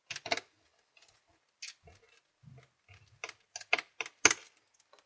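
Light, irregular clicks and taps of a Nintendo Wii's thin metal shield and parts being handled and seated during reassembly, a few of them sharper about three and a half to four and a half seconds in.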